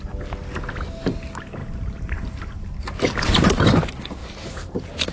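Fishing kayak on the sea: water sloshing and knocking against the plastic hull, with scattered clicks and a low rumble of wind on the microphone, and a louder surge of noise about three and a half seconds in.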